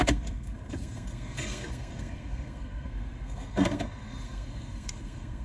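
Steady low hum of a car idling, heard from inside the cabin, with a few short knocks and clicks, one at the start and one a little before four seconds in.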